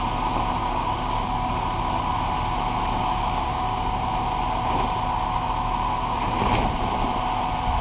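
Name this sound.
SUV engine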